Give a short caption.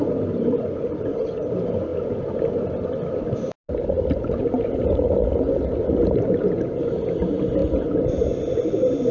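Underwater sound of scuba diving: regulator breathing.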